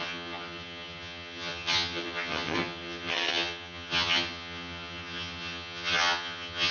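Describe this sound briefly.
Irregular sharp clicks, taps and short scrapes of a plastic projector casing and its parts being handled and worked apart.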